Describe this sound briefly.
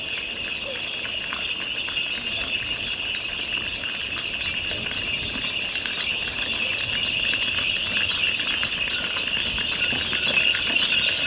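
Many small bells on a herd of Gir cattle jingling as the animals walk, growing steadily louder as the herd comes closer. Insects make a steady high drone underneath.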